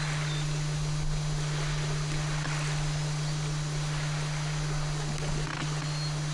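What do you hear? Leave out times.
Outdoor ambience: a steady low hum under soft, gently swelling rushing noise, with a few faint high chirps and scattered clicks.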